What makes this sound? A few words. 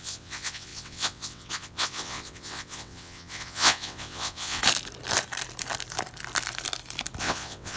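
card pack wrapper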